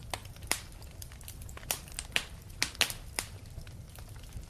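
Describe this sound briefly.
Wood fire crackling in a fireplace: sharp, irregular pops and snaps over a steady low rumble.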